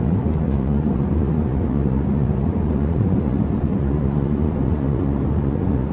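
Steady cabin noise of an Airbus A380 in flight: an even, low rush of airflow and engine noise heard inside the passenger cabin.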